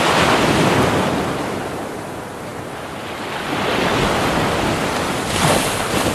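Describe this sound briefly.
Waves washing in and drawing back in slow surges, about four swells.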